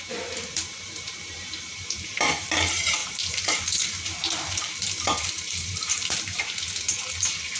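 Mustard seeds, urad dal and asafoetida sizzling in hot oil in a steel kadai, with a steady sizzle and a handful of sharp pops as the mustard seeds start to splutter.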